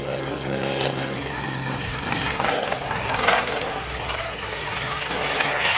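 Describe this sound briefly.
Propeller aircraft engines running.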